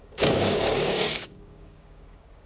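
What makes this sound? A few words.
power tool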